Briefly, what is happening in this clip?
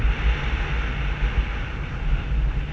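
Airflow rushing over a GoPro microphone in paragliding flight.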